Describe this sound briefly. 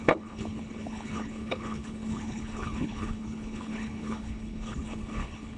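Steady hum of the banca's motor running under a low wash of noise.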